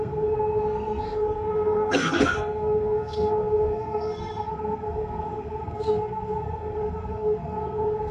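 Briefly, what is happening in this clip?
Hyderabad Metro train running, heard from inside the carriage: a steady electric whine over the low rumble of the wheels, with scattered faint clicks.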